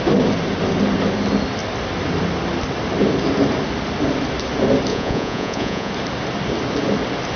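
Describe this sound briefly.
Steady rain falling: a constant hiss with many scattered sharp drop ticks and irregular duller patters.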